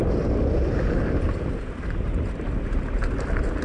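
Wind buffeting the microphone, with tyres rumbling and rattling over a rough gravel trail as a mountain bike descends fast.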